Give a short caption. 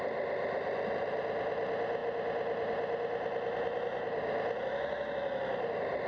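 Running sound of a radio-controlled Liebherr 741 bulldozer model on the move: a steady, engine-like drone that dips and rises in pitch several times as it works.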